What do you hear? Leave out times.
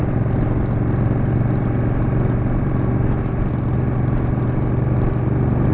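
Honda Rebel 1100 DCT's parallel-twin engine running while the motorcycle is ridden at a steady pace, with a steady engine note.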